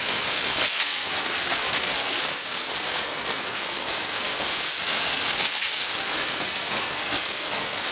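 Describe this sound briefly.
Loud, steady rush of air from an automatic screen printing line with a UV curing unit.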